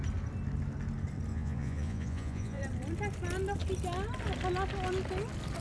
bells from two churches at reuterplatz, early summer evening.